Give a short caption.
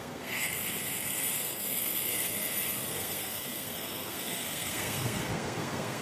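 A person doing a pranayama breath exercise.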